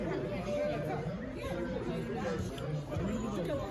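Several people talking at once: overlapping chatter of voices with no words clear.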